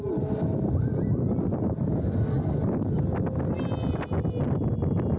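Wind buffeting the microphone as a Larson Flying Scooters ride tub swings round at speed: a loud, steady rushing.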